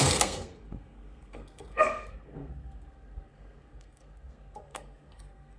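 Knitting machine carriage pushed across the needle bed, a loud sliding noise lasting about a second and a half. About two seconds in, a short bark from a dog, followed by faint small clicks.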